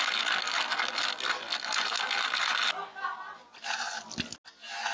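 Soda siphon spraying carbonated water into a glass of ice and juice: a fizzing, crackling spray that cuts off sharply about three seconds in. Two shorter spurts follow near the end, splashing into a second glass of ice.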